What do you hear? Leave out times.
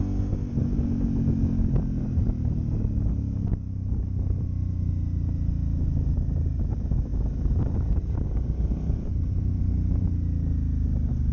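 Suzuki V-Strom 650's V-twin engine under way, its pitch rising and falling again and again as the rider accelerates and eases off, over a steady low rumble of wind on the microphone.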